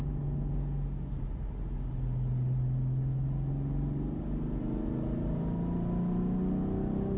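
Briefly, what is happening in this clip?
2006 Ford Mustang's 4.0-litre V6, fitted with headers, a cold air intake and a Magnaflow exhaust, heard from inside the cabin while driving.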